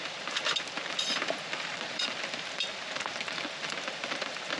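Steady rain pattering, with scattered sharp ticks and one louder snap a little under three seconds in.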